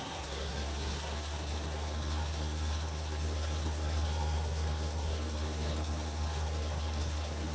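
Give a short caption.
Diesel railcar running under power, with a deep steady engine drone and a rolling rumble of wheels on track.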